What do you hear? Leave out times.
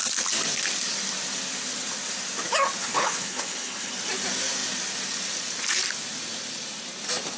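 Small plastic slime tubs cracking and bursting under a car tyre.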